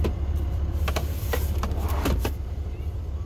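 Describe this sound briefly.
Ram 2500 pickup engine idling with a steady low hum.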